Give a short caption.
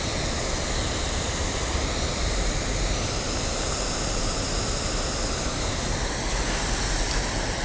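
Steady rushing of flowing creek water.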